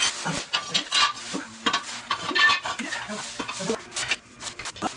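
Irregular metallic clinks, knocks and scrapes as the jack under the trike is let down a little at a time.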